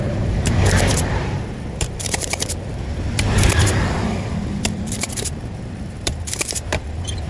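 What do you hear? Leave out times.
Spring-loaded desoldering pump being cocked and fired on a circuit board, with a series of sharp clicks and snaps and short swells of hiss, as a shorted power transistor is desoldered from a car amplifier.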